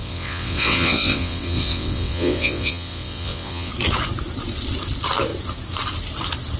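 Soft tabletop handling sounds: a short cluster of clicks about half a second in, then a few quieter ticks and rustles as a perilla leaf is lifted and a seaweed rice ball is set onto it with wooden chopsticks.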